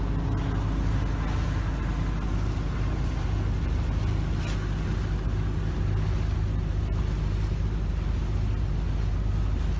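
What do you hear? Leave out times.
Steady low hum of a small boat's motor under way, with a rumble of wind and water beneath it.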